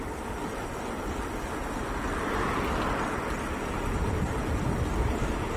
Upper Mount Royal, Calgary, AB, Canada - Riding My Rusty Bike To the Store and Back
For this recording, I mounted an H4N onto my bike and pressed the red button. This recording was part of the Sonic Terrain World Listening Day 2014 Compilation [STR 015].
7 April 2014